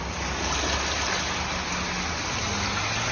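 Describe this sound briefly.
Small waves lapping onto a shallow sandy beach: a steady wash of surf with gentle swells as each wave runs up and retreats, over a low rumble.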